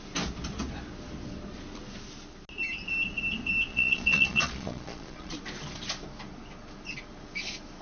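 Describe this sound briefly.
Commuter train door-closing warning.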